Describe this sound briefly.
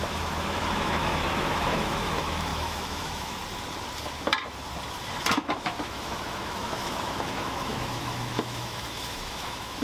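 Steady sizzling of food frying in oil.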